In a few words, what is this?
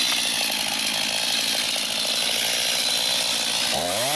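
chainsaw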